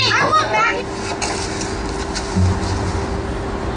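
A child's voice calls out 'spaghetti' about the first second. After that only a quiet background remains: a steady low hum with a brief soft low note.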